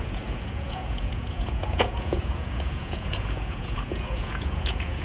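Close-up eating sounds of fried tilapia and rice: chewing with scattered small mouth clicks and crackles, and one sharper click about two seconds in, over a steady low background rumble.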